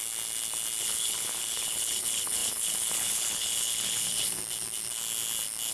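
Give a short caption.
Coil tattoo machine buzzing steadily while the needle fills in blue ink. At times the buzz turns choppy and stutters in quick pulses.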